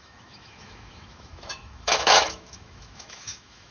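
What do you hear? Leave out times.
Camp gear being handled while a fire is set up in a box-shaped fire pit: irregular rustling and crinkling with light metal clinks.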